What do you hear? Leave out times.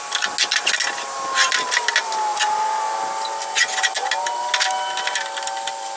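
Metal hand tools and radial arm saw parts clinking and clicking against each other and the workbench during hand disassembly: scattered sharp metallic clicks at irregular intervals, a few of them loud.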